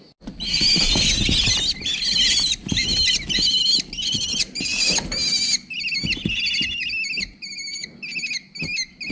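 Kestrel chicks calling loud and close in the nest box. A dense run of harsh repeated calls with scuffling underneath lasts about five seconds, then breaks into separate short calls about two to three a second that stop just before the end.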